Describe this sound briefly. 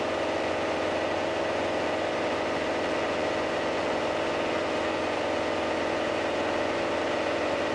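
Piper PA-28-180 Cherokee's 180 hp four-cylinder Lycoming O-360 engine and propeller running at steady power in flight, a constant loud drone heard inside the cabin.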